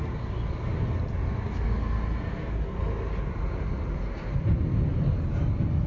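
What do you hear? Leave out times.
Scania P410 truck's diesel engine idling steadily, heard from under the chassis.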